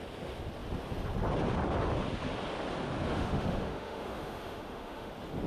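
Strong wind buffeting the microphone over surf washing on the shore, the gusts swelling louder about one and a half seconds in and again near the end.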